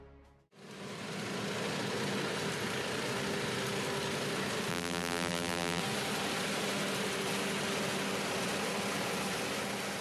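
Farm machinery running steadily at work: a John Deere tractor and a forage harvester chopping green oats into a trailer, an engine drone under a steady rushing noise. It starts abruptly about a second in.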